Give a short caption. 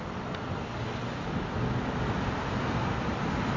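Street traffic.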